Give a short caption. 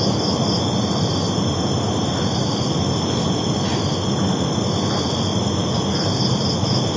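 Night-time insect chorus of crickets: several steady high-pitched drones.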